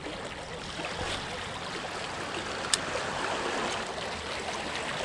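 Small sea waves lapping and washing against the rocks, a steady wash that grows louder toward the end, with a single sharp click about two and a half seconds in.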